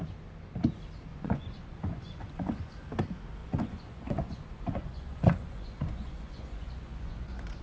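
Footsteps on paved ground, about two steps a second, stopping about five and a half seconds in.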